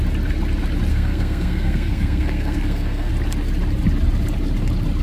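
Rain runoff flowing fast across a grassy yard in flash-flood conditions, a steady wash of running water.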